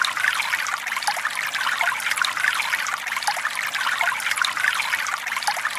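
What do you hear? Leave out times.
Gentle flowing water, trickling steadily and evenly with small splashes and burbles.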